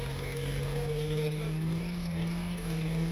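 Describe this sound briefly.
A vehicle engine pulling under load in low gear. Its pitch climbs slowly and wavers as the revs rise.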